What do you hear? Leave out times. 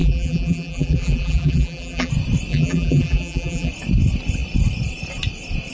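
Crickets chirping steadily in a continuous high trill.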